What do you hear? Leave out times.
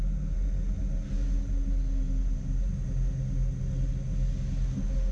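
Schindler Waggon Be 4/6 tram heard from inside the car while running: a steady low rumble of steel wheels on the rails, with a motor hum whose pitch steps up and down as the tram speeds up and slows.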